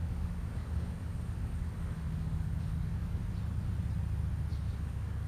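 Steady low outdoor rumble, with a few faint, short bird chirps in the second half.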